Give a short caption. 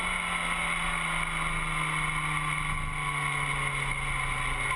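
Motorcycle engine running hard on a racetrack, heard from a camera mounted on the bike.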